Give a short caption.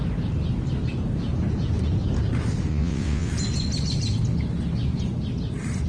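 Soft scraping strokes of a small kitchen knife peeling the skin off a boiled carrot, over a steady low outdoor background rumble.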